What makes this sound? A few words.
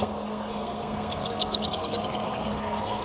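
songbird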